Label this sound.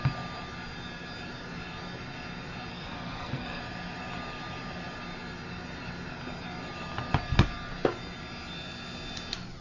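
heat gun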